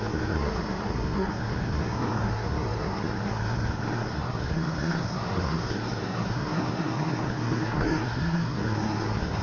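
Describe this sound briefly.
Case 125B tracked excavator's diesel engine running steadily as it digs, with scattered knocks and clunks as the bucket works through earth and roots.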